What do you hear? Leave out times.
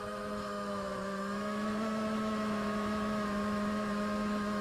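FPV quadcopter's electric motors and propellers whining steadily, picked up close by its onboard camera.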